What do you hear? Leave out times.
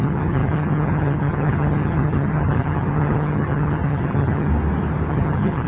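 Airliner cabin noise in flight.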